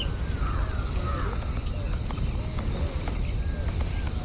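Wetland ambience: birds calling with scattered short chirps and whistles over a steady low rumble.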